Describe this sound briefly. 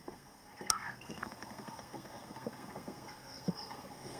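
A bird calling.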